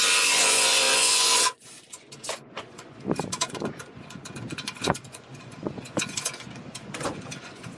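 Electric impact wrench hammering on a pin-box mounting bolt for about two seconds, then stopping abruptly. Scattered metallic clicks and knocks of the wrench, socket and bolts being handled follow.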